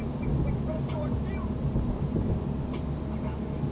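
Steady road and engine rumble of a car cruising at about 42 mph, heard from inside the cabin, with faint voices under it and a couple of light ticks.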